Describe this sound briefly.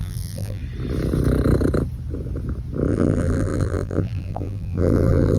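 Tabby cat purring close up.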